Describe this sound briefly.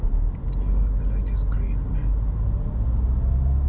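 Steady low rumble of a car driving along a city street, engine and tyre noise heard from inside the cabin.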